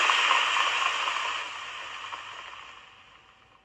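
Hissing, rustling noise from the television programme's soundtrack, recorded off the screen. It holds steady, then fades away over the last two seconds.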